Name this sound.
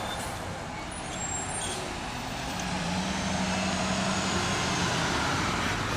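siren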